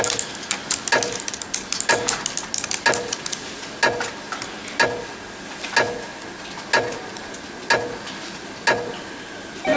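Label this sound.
traffic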